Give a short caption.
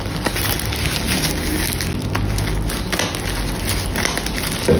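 Scissors scraping and cutting through packing tape on a cardboard box.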